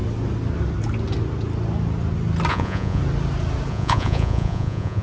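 Wet squishing of food being spooned and handled, with a few short clinks, over a steady low background hum.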